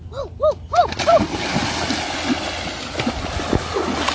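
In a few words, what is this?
wading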